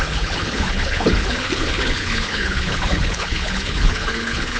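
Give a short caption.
Water sloshing and splashing against a boat's hull, with scattered knocks and a low steady hum underneath.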